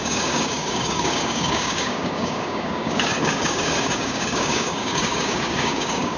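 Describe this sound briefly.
Light rail tram wheels squealing on the curved track through a street junction.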